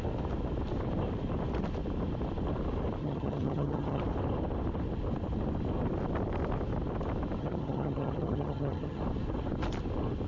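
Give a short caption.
Steady, heavy wind rush over the microphone of a camera on a road bike on a descent.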